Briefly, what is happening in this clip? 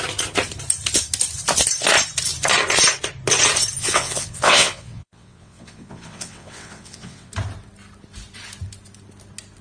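Caique at play, setting off fast, irregular clinking and clattering of small hard objects, like coins or keys rattling.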